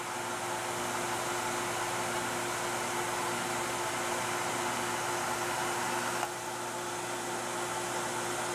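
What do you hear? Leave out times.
Milling machine with an end mill cutting a slot into a thin aluminium plate: steady cutting noise over the spindle's constant hum.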